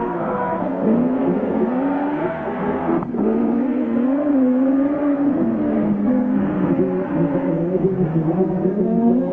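Engines of 1600-class autocross buggies, several at once, rising and falling in pitch as they rev through gears and corners on a dirt track. There is a brief sharp break a little over a third of the way in, after which the revving goes on.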